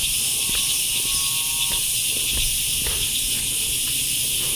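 Steady high-pitched chorus of cicadas droning without a break, with faint footsteps on a dirt path.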